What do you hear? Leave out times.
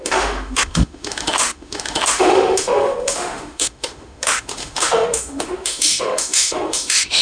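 Small metal magnetic balls clicking and clacking as strips of them are snapped together and pressed into place, in quick irregular clicks with short rattles as rows slide and settle.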